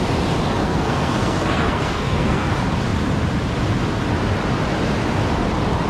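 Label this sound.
ocean waves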